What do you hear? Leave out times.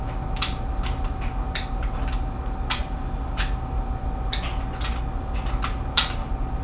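Torque wrench and socket working the cylinder head bolts of a Jeep 3.7L V6.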